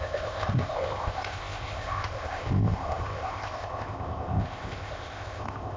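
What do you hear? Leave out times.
Tractor engine running steadily, a constant low drone, as it pulls a disc harrow through the soil.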